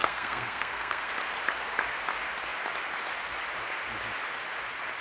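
Audience applause: many people clapping steadily, the clapping easing off slowly toward the end.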